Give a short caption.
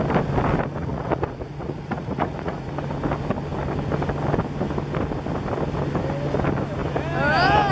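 Motorboat engine running steadily at towing speed with a low hum, over wind and water-spray noise.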